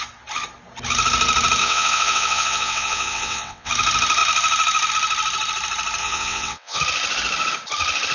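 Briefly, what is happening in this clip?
Electric handheld rug-tufting gun running: a steady high whine over a fast mechanical chatter, started and stopped in quick short bursts.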